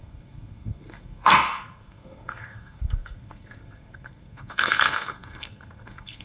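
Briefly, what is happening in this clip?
Small plastic toys and containers handled and set down: scattered sharp clicks and taps.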